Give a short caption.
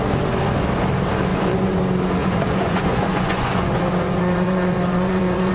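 A MINI Challenge race car's four-cylinder engine heard from inside the cabin, pulling hard through the gears on a track lap. The pitch climbs steadily and drops back at each upshift.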